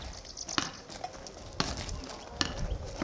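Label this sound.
racket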